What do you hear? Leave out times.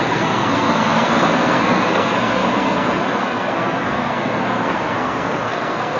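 Road traffic on a city street.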